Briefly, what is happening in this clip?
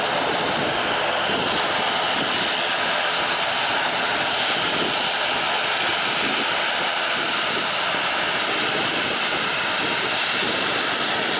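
ATR 72 twin-turboprop's engines and propellers running at taxi power as it rolls past: a steady drone with a high whine.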